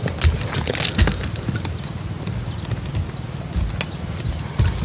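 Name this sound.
birds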